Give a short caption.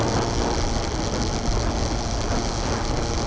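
Motorcycle engine running at cruising speed with wind rushing over the bike-mounted microphone; the engine's pitch slowly rises and falls as the throttle changes through the curves.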